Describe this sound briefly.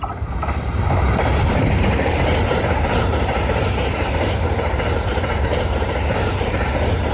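Limited-express electric train passing at high speed.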